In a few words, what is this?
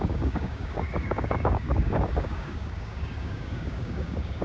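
wind and waves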